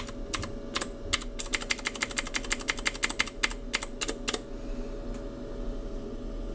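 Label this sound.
keypad buttons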